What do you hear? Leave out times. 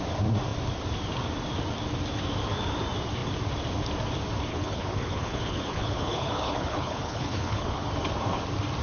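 Insects calling in the woods: a steady, high-pitched continuous trill.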